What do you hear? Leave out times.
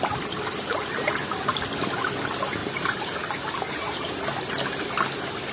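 Water trickling steadily along a narrow earthen irrigation ditch.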